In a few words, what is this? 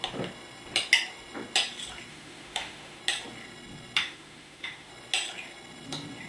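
spoon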